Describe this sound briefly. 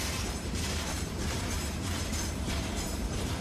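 Freight wagons of a long train rolling past close by, their steel wheels clicking over rail joints over a continuous rumble.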